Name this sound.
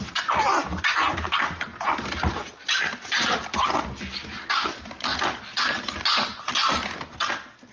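dog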